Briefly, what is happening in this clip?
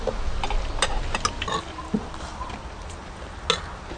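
Spoons and forks clinking lightly and irregularly against plates as people eat, faint scattered clicks.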